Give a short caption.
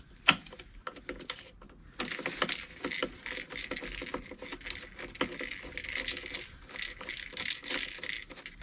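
Metal tools and scooter parts clinking, knocking and scraping during hands-on work.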